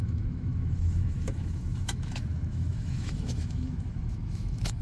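Steady low rumble of a car heard from inside the cabin as it rolls slowly, with a few short light clicks and taps, two of them close together near the end.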